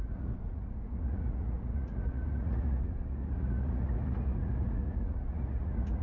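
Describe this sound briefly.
Mercedes-Benz OH 1830 coach driving, heard from inside the cabin: a steady low rumble of engine and road, with a few light ticks.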